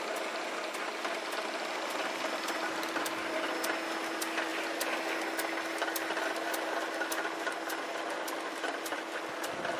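AV Carroll metal lathe running under power, its electric motor, belt drive and gearbox whirring with a steady hum and a regular light ticking.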